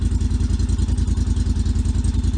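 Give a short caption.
Steady low drone of a vehicle engine running at an even pace.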